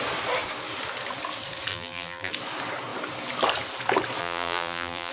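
Hands squeezing and crumbling gritty wet cement under water in a plastic tub: continuous sloshing and swishing with small crunchy crackles. There are a few sharper, louder crunches and splashes in the second half.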